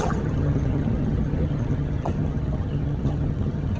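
Steady low rumble of wind outdoors, broken three times by short sharp splashes of a hooked crucian carp thrashing at the surface as it is played on a long pole rod.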